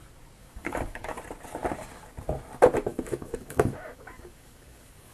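Cardboard trading-card box packaging and a foil pack being handled: a string of light clicks, taps and rustles over about three seconds, with one sharper click about two and a half seconds in.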